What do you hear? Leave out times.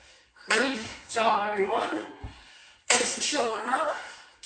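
A man speaking in short phrases with brief pauses between them.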